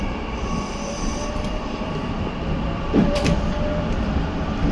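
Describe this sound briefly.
Meitetsu 9500 series electric train running, heard from inside the front car: a steady rumble of wheels on rail with a faint whine that shifts in pitch.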